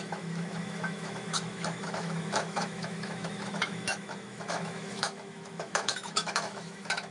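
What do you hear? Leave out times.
Steel spatula scraping and clinking against an aluminium kadai as chopped chicken is stirred and tossed, in irregular knocks, over a steady low hum.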